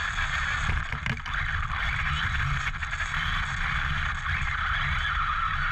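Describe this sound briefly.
Team Redcat MT-8E 1:8 brushless RC monster truck driving over grass and snow, heard from a camera mounted on the truck.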